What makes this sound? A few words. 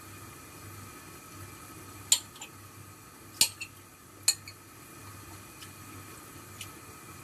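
dishes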